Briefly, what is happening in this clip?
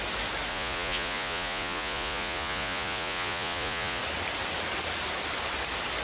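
Steady rain-like hiss, even throughout, with a few faint ticks like single drops.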